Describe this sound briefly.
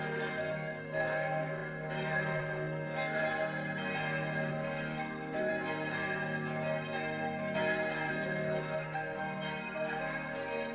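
Full peal of four church bells ringing together, their strike tones E-flat, G, B-flat and C (es¹, g¹, b¹, c²): a dense, unbroken tumble of overlapping strokes over a sustained hum. The bells sound modern, most likely cast by Kurtz of Stuttgart.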